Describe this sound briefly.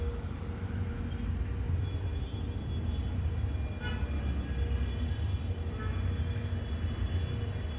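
Steady low rumble of a running vehicle engine.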